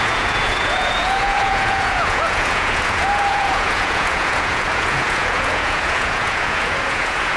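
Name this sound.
applause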